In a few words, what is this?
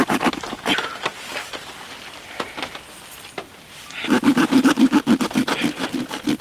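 knife cutting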